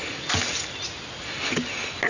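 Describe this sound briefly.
A steady high insect drone of field insects runs underneath.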